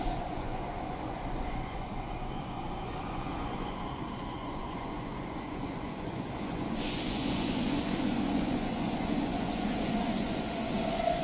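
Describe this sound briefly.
Athens Metro Line 2 train running through the tunnel, heard from inside the carriage.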